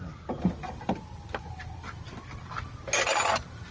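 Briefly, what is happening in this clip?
Hand tools clinking and clicking on engine parts as a wrench is worked onto the serpentine belt tensioner.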